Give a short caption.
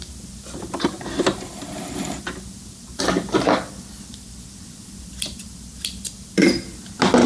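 Brother ST371HD sewing machine stitching a straight seam through two layers of thin knit.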